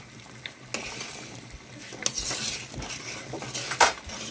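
A spoon stirring a pot of boiling dried-fruit compote: liquid swishing, with light scrapes and knocks against the pot, the sharpest knock about four seconds in.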